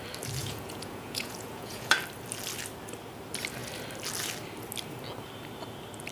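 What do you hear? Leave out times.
Close-miked eating sounds: wet chewing and mouth and lip smacks as rice and chicken curry are eaten by hand, with fingers squelching through the rice. Scattered sharp clicks.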